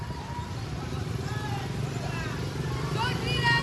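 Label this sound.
motorcycle engine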